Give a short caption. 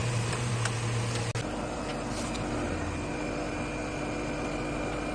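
Steady electrical hum of the Voltas 320-litre deep freezer's compressor and condenser running, a low drone with a faint higher whine.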